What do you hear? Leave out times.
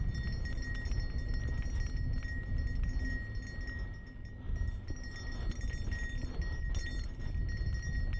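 Santa Cruz Nomad mountain bike rattling and clattering as it rolls fast down a dusty dirt singletrack, with heavy wind rumble on the camera microphone and a steady high whine.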